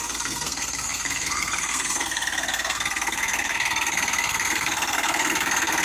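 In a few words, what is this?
tractor engine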